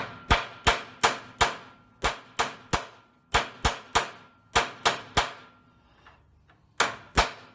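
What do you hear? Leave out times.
Hammer blows on a socket used as a driver, pressing a new U-joint bearing cup into a drive-shaft yoke.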